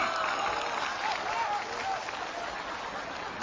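Studio audience applauding and laughing; the laughter is strongest in the first second or two and the applause carries on, slowly easing.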